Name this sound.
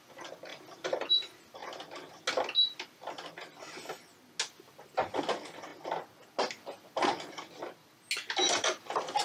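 sewing machine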